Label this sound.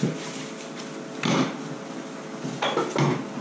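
power tool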